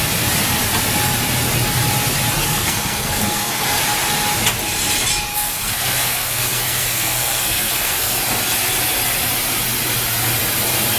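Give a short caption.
Wravor horizontal band sawmill running, its band blade sawing through a squared log as the saw head travels along its rails: a steady hiss.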